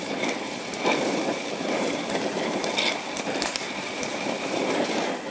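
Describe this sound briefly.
DHC2000 oxyacetylene torch flame hissing steadily while welding chromoly tubing with filler rod, with frequent small crackles and pops from the weld.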